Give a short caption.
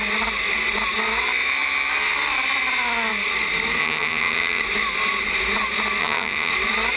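Small open-wheel single-seater race car's engine heard from on board, revving up and dropping back again and again, about a dozen times, as it accelerates and brakes around the corners.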